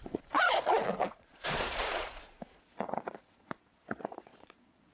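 A backpack and camera being handled: two loud rustling scrapes in the first couple of seconds, then footsteps crunching in light snow over grass.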